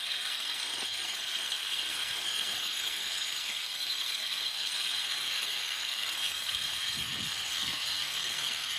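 Angle grinder with a 4.5-inch diamond blade cutting a groove about three quarters of an inch deep down the face of a concrete block wall. It runs loud and steady under load, with a high whine.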